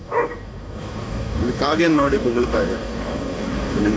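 A dog vocalizing briefly alongside a man's speech, over a low steady background hum.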